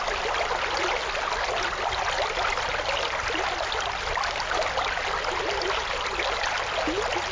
Soundscapes > Nature
FX River 03
Recorded at Jacobsburg State Park in PA.
babbling, brook, creek